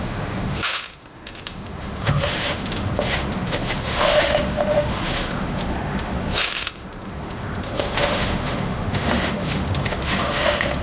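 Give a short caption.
Rice tipped into a rice cooker's metal inner pot: grains rattling and scraping against the pot, with sharp clicks and knocks now and then. The sound breaks off abruptly a few times.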